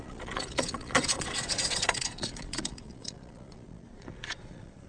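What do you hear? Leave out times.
A bunch of car keys hanging from the ignition jangling and clicking.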